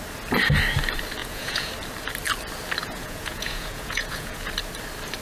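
Close-miked mouth sounds from drinking water: a swallow with a low thump about a second in, then scattered small lip and tongue clicks.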